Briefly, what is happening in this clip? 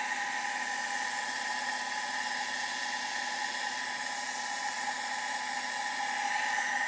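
Electric water pump running steadily, its motor giving a constant high whine with a hiss underneath.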